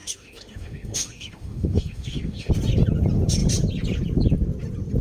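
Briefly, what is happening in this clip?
Aviary of budgerigars and lovebirds giving short, high chirps and squawks again and again.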